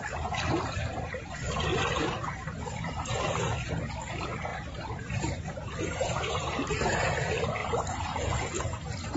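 Small sea waves lapping and trickling over shoreline rocks, faint and steady.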